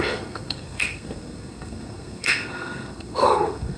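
Eating by hand: two sharp clicks, one about a second in and a louder one about two and a half seconds in, then a short mouth noise as a piece of fried salmon croquette is lifted to the lips and bitten.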